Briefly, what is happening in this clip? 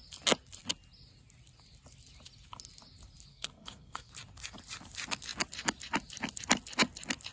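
Young goat chewing apple close to the microphone.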